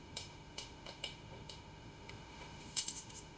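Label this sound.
squeeze bottle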